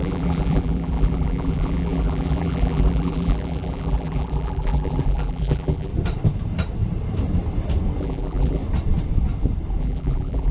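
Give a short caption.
Passenger train running at speed through a tunnel, heard from a coach: a loud, steady rumble with the clatter of wheels over the rails.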